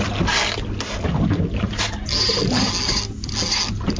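Small fishing boat's engine running with a steady low hum under wind and water noise, with a brief high steady tone about two seconds in.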